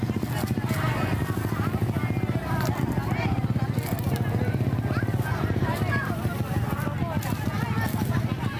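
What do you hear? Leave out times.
Indistinct chatter of many people talking at once, over a loud steady low rumble.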